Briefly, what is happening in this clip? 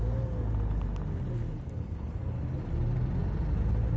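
City bus engine idling steadily, heard from inside the bus.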